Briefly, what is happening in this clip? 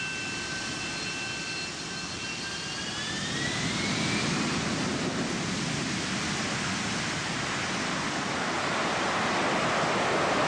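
Jet aircraft engine noise.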